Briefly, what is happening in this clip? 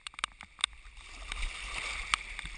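Rain falling on lake water and striking the camera close up, heard as dense irregular sharp ticks over a steady hiss. Water sloshes and gurgles at the surface beneath, swelling briefly a few times.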